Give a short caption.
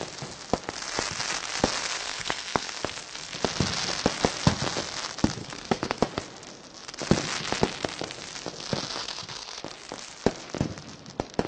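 Fireworks: a dense, continuous run of firecracker bangs and crackling.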